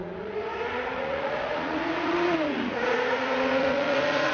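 Yamaha FZR sport motorcycle's inline-four engine accelerating hard, the pitch climbing, dropping briefly about two and a half seconds in as it shifts up a gear, then climbing again as the bike comes closer.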